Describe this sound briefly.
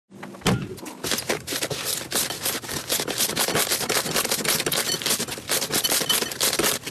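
Hands squeezing and pressing slime, making sharp crackly clicks and pops.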